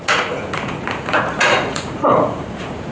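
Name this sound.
impact driver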